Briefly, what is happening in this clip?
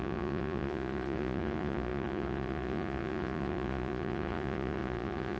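Inline-four sportbike engine pulling steadily at high revs at highway speed, its pitch creeping slowly upward.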